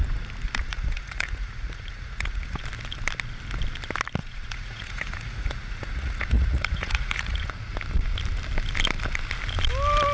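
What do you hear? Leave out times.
Gusting storm wind buffeting the microphone, with heavy rain falling and many sharp raindrop clicks on the camera.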